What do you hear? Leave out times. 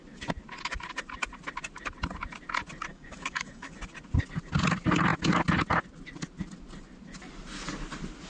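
Small bolt-and-cap knobs handled on a wooden workbench: scattered clicks and light knocks of metal and plastic on wood.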